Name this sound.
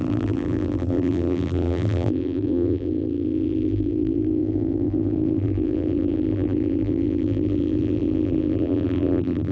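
ATV engine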